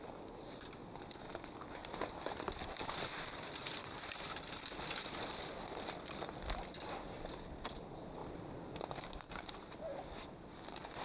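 Footsteps crunching through dry bamboo leaf litter and twigs, with stalks brushing past: an irregular crackle of snaps and rustles, easing off briefly about two-thirds of the way through.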